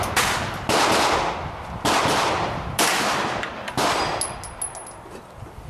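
Semi-automatic pistol fired six times, the first three in quick succession and then about one shot a second, each crack followed by a reverberating tail. A few faint high metallic tinks follow near the end.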